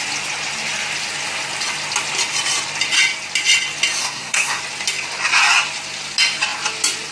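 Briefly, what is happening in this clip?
Hot oil with cumin seeds sizzling in a metal karahi as pressure-cooked boneless beef is tipped in from the cooker pot.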